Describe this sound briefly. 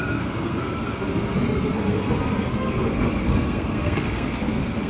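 Electric T9 tram pulling away along its track, a steady rumble of wheels on rail with a faint whine, fading as it goes.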